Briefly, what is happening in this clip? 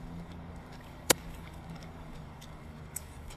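Cardboard box and plastic wrap being handled and opened.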